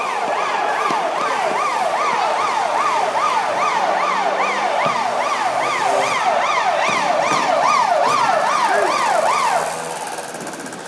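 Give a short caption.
Emergency vehicle siren in fast yelp mode.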